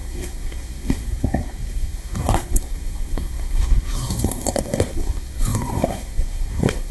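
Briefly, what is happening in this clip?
Chewing strawberries close to the microphone: irregular soft mouth clicks and smacks at an uneven pace.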